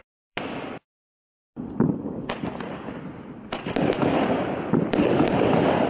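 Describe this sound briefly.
Consumer firework barrage cakes (8-shot cakes) firing: sharp reports in rapid, uneven succession, each one trailing off.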